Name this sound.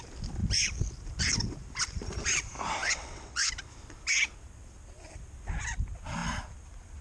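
bird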